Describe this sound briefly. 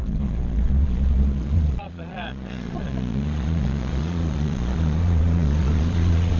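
Jet ski engine running steadily, with wind buffeting the microphone and water rushing past the hull.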